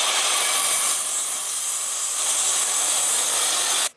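Laser-guided circular saw cutting across a wide wooden plank, a steady, loud run of blade through wood that changes tone about a second in and cuts off suddenly near the end as the cut is finished.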